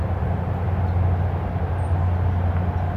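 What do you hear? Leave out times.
Diesel engines of a river towboat pushing a barge, a steady low drone.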